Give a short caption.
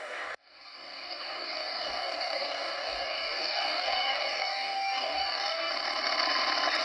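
Model railcar running on a model railway layout: a steady mechanical whir with several fixed whining tones, slowly growing louder.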